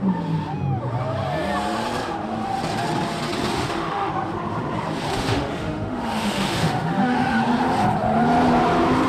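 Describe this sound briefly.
Drift cars sliding sideways with tyres squealing, their engines held at high revs, the pitch dipping and climbing again over and over as the throttle is worked through the drift.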